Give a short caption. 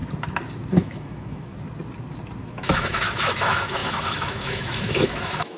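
A run of short, cut-together clips of everyday household sounds, with water filling or running and scattered sharp clicks and knocks.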